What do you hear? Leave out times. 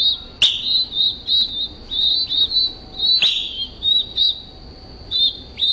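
Baby birds cheeping in rapid runs of short, high-pitched chirps, with a few sharp clicks among them.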